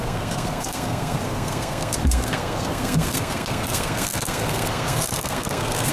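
Scattered light crackles and ticks over a faint steady outdoor hiss, with two dull low thumps about a second apart a little past one and a half seconds in.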